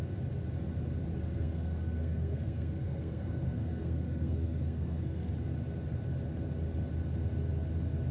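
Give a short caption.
Airbus A320 cabin noise in flight, heard from a window seat beside the engine: a steady low jet engine and airflow drone, with a few faint steady hums on top.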